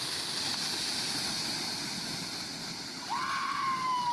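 Water buffalo splashing through a muddy, water-filled race track, with a steady churning of water that eases as the pair pulls away. About three seconds in, a long shout slowly falls in pitch.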